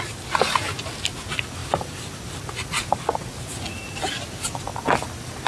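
Handling noise from a Deliberate Life Designs Pursuit sandal being fitted on a bare foot: webbing straps rustling as they are pulled through, with scattered sharp taps and clicks, the loudest right at the start and others about two and five seconds in.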